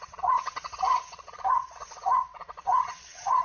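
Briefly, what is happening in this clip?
White-breasted waterhen calling.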